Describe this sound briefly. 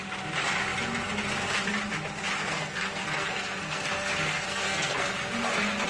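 Tractor-driven flail shredder chopping branches and stalks: a dense crackling and splintering of wood over the steady note of the tractor engine.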